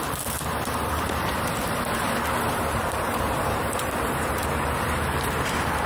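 Charcoal fire under a grill of meat: a steady hiss with a few small pops about half a second to a second in.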